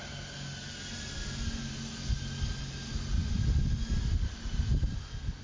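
Low, uneven rumble with a faint steady hum above it, swelling from about three seconds in and easing off near the end.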